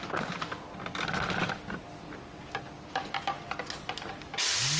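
A few light clicks and knocks from handling and adjusting a Tornador air-powered cleaning gun, then near the end a loud hiss of compressed air blasting through it, with a rising tone underneath.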